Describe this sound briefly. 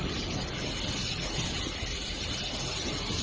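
Steady factory-floor noise, a loud even hiss like blowing air or machinery.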